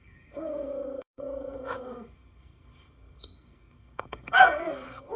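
A woman whimpering in exaggerated fright at a power cut in the dark: two drawn-out, high whines, the second, about four seconds in, the louder.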